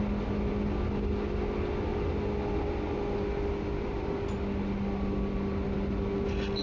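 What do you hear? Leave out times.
Running noise inside a Seibu 2000 series electric commuter train: a steady low rumble with a steady hum.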